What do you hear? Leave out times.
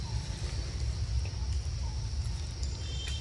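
Outdoor ambience: a steady high-pitched insect drone over a low rumble.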